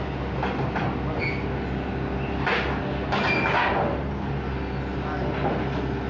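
Hitachi ZX110 MF excavator's diesel engine running steadily under load as the machine crawls on its steel tracks up steel loading ramps onto a truck trailer. The track links clank and grind against the ramp steel, with brief squeals and the loudest clanking about two to three seconds in.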